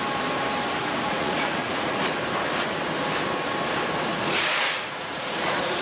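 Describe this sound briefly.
Sawmill log-handling machinery running: the chain conveyors of the log deck rattling and clanking as a large oak log is carried onto the log carriage, over a steady machine hum with thin whining tones.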